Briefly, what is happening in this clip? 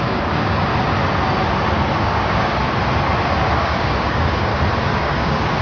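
Steady, even roar of distant city and motorway traffic heard from high above, picked up by a tablet's built-in microphone.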